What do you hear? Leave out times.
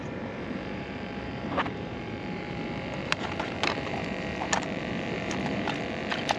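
A plastic live-bait bucket being opened and handled.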